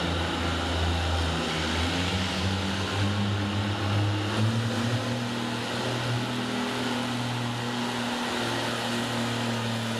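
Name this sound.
tractor engine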